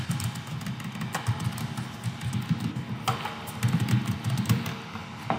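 Typing on a computer keyboard: a quiet, irregular run of keystroke clicks.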